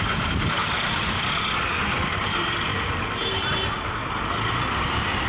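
Busy market street traffic noise: a truck engine running close by at first, with other vehicle engines in the background, and a single knock about half a second in.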